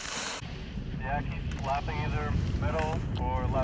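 Ski edges scraping and spraying snow as a slalom skier carves a turn close by, cut off abruptly within the first second. Then wind rumbles on the microphone and a distant voice calls out in drawn-out tones.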